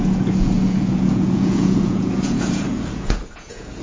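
Countertop blender motor running steadily with a low hum, then a sharp click about three seconds in, after which the motor sound is gone.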